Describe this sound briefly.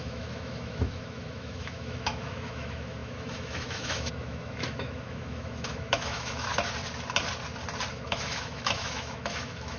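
Soy sauce glaze bubbling in a nonstick wok over a steady low hum.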